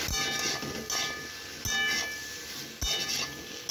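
Metal spatula stirring cubed pumpkin in a metal wok, knocking against the pan five times with a brief metallic ring each time, over a steady hiss of frying.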